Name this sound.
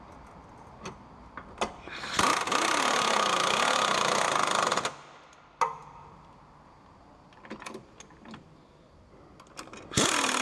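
impact wrench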